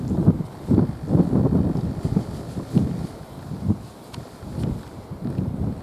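Wind buffeting the microphone in irregular gusts, a low rumbling that swells and drops every fraction of a second.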